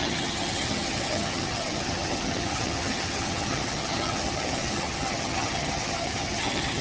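Steady rush of the Hunua Falls waterfall pouring into its plunge pool.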